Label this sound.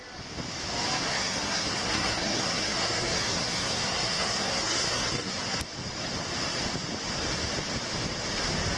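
wind and water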